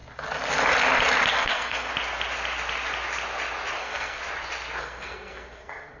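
Audience applauding: the clapping breaks out suddenly about half a second in, is loudest around a second in, then gradually fades.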